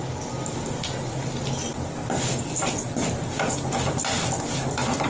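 A metal spoon stirring flattened rice (aval) as it roasts in ghee in a metal kadai: irregular scrapes and clinks against the pan, starting about two seconds in.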